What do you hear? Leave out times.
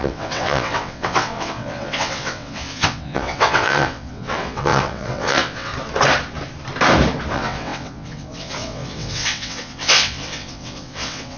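Handling and tearing of trading-card packaging: a hockey card box being opened and its packs pulled out and ripped open, heard as a run of short, sharp crinkles and rips of uneven loudness.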